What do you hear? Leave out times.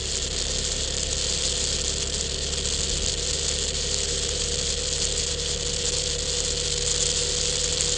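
Vehicle driving at a steady pace: a low engine hum under a constant hiss of road and wind noise.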